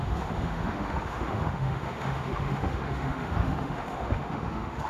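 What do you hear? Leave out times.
Steady road noise inside a car cruising at freeway speed: tyre and wind noise with a low engine hum underneath.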